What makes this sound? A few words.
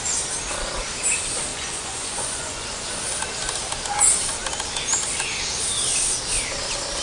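birds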